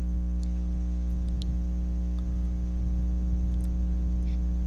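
Steady electrical mains hum picked up by the microphone, with a few faint computer-mouse clicks scattered over it.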